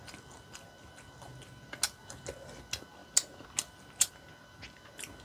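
Sharp, wet mouth clicks of chewing close to the microphone: a run of short ticks, about two a second, starting about one and a half seconds in.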